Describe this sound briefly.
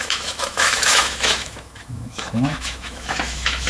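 Scissors cutting a sheet of paper: an irregular run of crisp snips mixed with the paper rustling as it is turned and handled.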